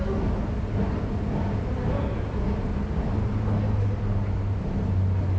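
Escalator running: a steady low mechanical rumble with a hum that grows stronger about halfway through.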